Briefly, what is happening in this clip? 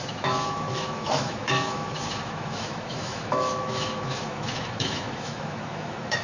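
A spatula stirring and scraping minced chicken and spice powder around a stainless steel honeycomb pan as it fries. Several knocks against the pan leave its metal ringing briefly.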